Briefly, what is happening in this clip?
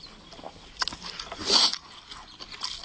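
Close-up mouth sounds of eating by hand: irregular chewing and lip-smacking clicks.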